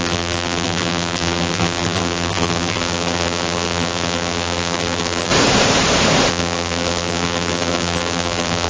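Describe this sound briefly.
Steady rushing of a big waterfall.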